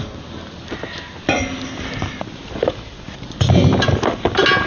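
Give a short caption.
Vegetables being set by hand onto the metal trays of a tiered rack: irregular soft knocks, taps and metal clinks.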